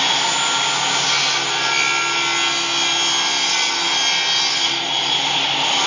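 Small table saw running while its blade cuts through a wooden post cap held in a jig, sawing a bevel along one edge with a steady sound.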